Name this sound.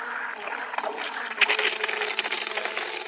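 RC boat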